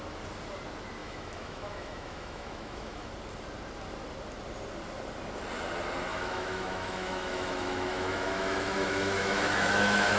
WLD, Bologna, Italy, traffic, noise, street